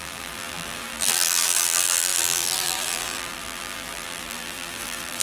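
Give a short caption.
2004 Mitsubishi Lancer's 4G18 inline-four engine being started while still lukewarm.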